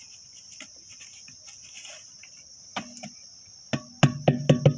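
A plastic bucket of kitchen scraps is emptied into a concrete planter pot: faint rustles and a knock, then the upturned bucket is rapped about six times in quick succession against the pot to shake it empty. A steady high chirring of crickets runs underneath.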